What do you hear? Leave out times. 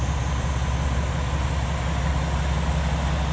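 JR West KiHa 120 diesel railcar engines idling with a steady low rumble.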